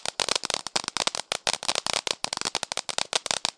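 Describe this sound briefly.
Ground fountain firework throwing crackling stars: a dense run of fast, sharp crackling pops.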